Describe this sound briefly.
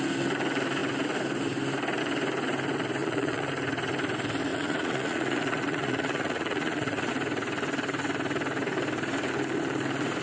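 Airbus AS350 B3 Écureuil single-turbine helicopter hovering close overhead with a slung load on a long line, its rotor and turbine running loud and steady throughout.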